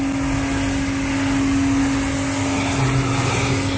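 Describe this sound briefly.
Pressure washer running steadily in its lowest, soap-applying mode: a constant hum with the hiss of the water spray on the car.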